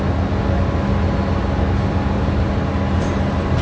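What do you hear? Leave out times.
Volvo B7TL double-decker bus under way, heard from the upper deck.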